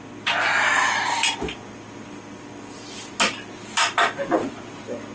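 Objects in a cleaning-supply closet being rummaged through: a rustling shuffle about half a second in, then a run of sharp clinks and knocks, several close together past the middle.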